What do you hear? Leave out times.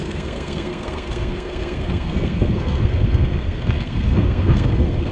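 Wind buffeting a bicycle-mounted action camera's microphone, over the rumble and rattle of the bicycle rolling on rough concrete lanes.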